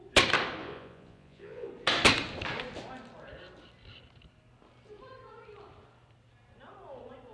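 Paintball fire: one sharp crack a little under half a second in, then a quick burst of several cracks about two seconds in, each ringing out in the large hall. Faint distant shouting follows.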